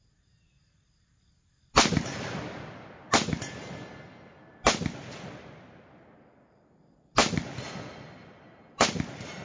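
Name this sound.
rifle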